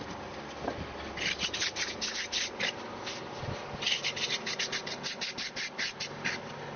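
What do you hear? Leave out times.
Gloved hands and a trowel scraping and rubbing across the surface of freshly packed castable refractory, smoothing it level in the steel ring.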